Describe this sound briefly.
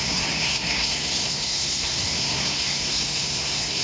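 Vertical form-fill-seal bag-making packaging machine running continuously, a steady mechanical hiss and hum.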